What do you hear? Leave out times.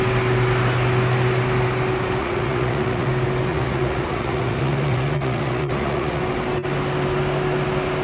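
Airbus A380-800 jet engines running at taxi idle as the airliner rolls past.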